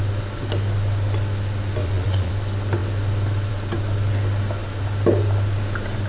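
A ladle stirring sauce in a stainless steel pot, giving scattered light taps and clicks against the pot, the sharpest a little past halfway, over a steady low hum.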